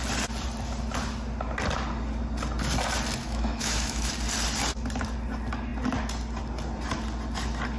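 Plastic packaging bags crinkling and rustling as parts are unwrapped by hand, in several short spells over a low steady room hum.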